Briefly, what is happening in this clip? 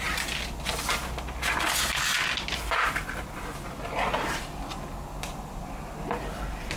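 Paper pages of a hardcover book turned by hand.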